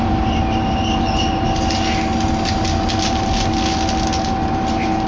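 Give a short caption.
Diesel railcar of the Hitachinaka Seaside Railway Minato Line heard from inside: a steady engine drone and rumble with a constant hum.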